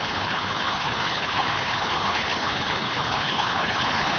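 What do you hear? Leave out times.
Steady outdoor background hiss, even and unchanging.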